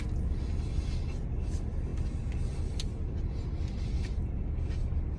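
Steady low rumble of a car idling, heard from inside the closed cabin.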